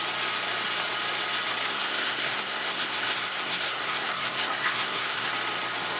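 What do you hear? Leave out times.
Metal lathe taking a turning cut with an indexable insert tool: a steady high hiss of the cut over the steady low hum of the lathe's drive motor.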